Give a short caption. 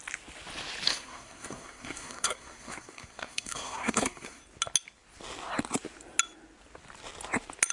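A person eating close to the microphone: irregular biting and chewing mouth sounds with many small, sharp clicks.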